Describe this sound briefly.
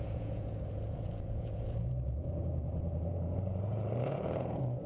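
A 2005 Pontiac GTO's 6.0-litre LS2 V8 running while the car slows and rolls off the drag strip after a quarter-mile pass.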